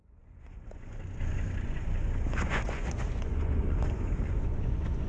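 Low, steady rumble of a fishing boat's engine, fading in over the first second and a half, with a few sharp clicks about halfway through.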